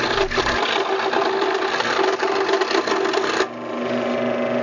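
Scroll saw running, its reciprocating blade rasping through a laminated hardwood block of red heart, koa, maple and walnut strips. About two-thirds of the way through the sound changes abruptly to a smoother, steadier hum with less rasp.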